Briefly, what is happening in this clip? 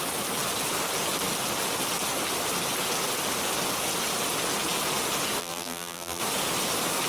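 Heavy rain falling steadily, an even hiss with a few sharper drop ticks here and there.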